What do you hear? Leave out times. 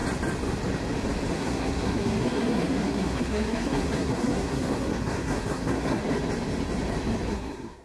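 CSX freight train of hopper cars rolling past close by: a steady rumble with the clickety-clack of wheels over the rail joints.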